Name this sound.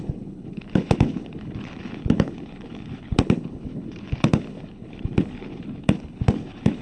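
fireworks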